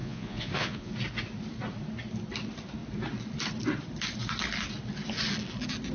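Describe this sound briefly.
Sheets of paper being handled on a table.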